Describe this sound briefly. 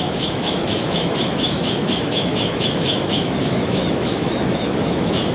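Outdoor wildlife ambience.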